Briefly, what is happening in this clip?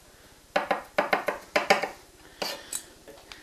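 Chef's knife chopping garlic on a wooden chopping board.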